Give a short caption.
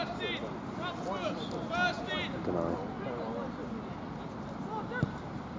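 Voices calling out across an outdoor football pitch.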